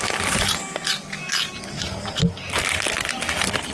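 A long-tailed macaque crunching and chewing a piece of food, a string of crisp crackles, with one sharp loud click about two seconds in.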